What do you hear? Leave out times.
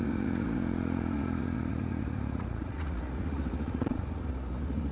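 Motorcycle engine running under way.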